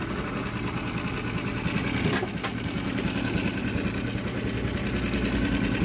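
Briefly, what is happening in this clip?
2019 Evinrude 6 hp four-stroke outboard motor running steadily.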